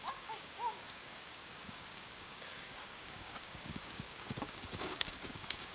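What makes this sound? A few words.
horse hooves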